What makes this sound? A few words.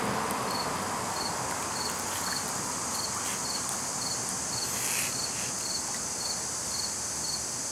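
cricket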